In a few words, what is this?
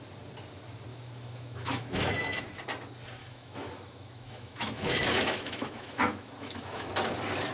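elevator gate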